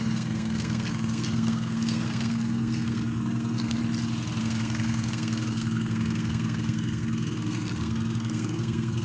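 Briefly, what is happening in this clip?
A small engine running steadily at constant speed, with a steady low hum that does not rise or fall.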